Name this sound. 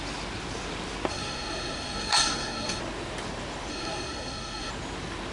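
click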